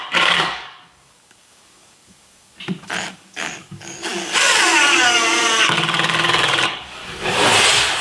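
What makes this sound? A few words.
cordless drill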